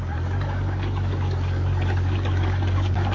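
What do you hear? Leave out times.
Komatsu D20P bulldozer's diesel engine working under load.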